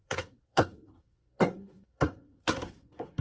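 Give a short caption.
Makeup products (glass foundation bottles, lip tints, a compact) being set down one at a time on a hard desktop.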